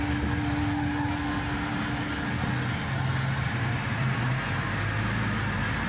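Engines and road noise of jammed traffic: trucks, cars and motorcycles running at slow speed, heard from a vehicle edging past them. A steady engine hum fades out about two seconds in.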